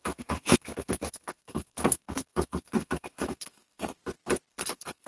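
Pigeons pecking grain off a wooden board: a quick, irregular run of faint taps, several a second, with a short pause about three and a half seconds in.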